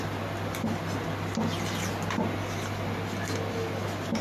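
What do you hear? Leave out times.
Hands wrapping adhesive tape around metal kitchen tongs and a rod: a dozen or so scattered sharp clicks and small knocks from the tape and metal being handled, over a steady low hum.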